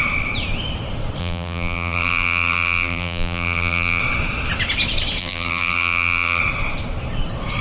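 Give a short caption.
Frogs croaking.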